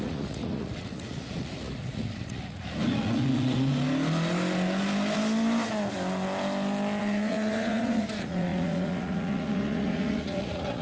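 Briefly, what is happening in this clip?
Mk2 Ford Escort rally car's engine revving hard, its pitch climbing and dropping repeatedly through gear changes. The sound changes abruptly a few times as the car is heard from different spots along the stage.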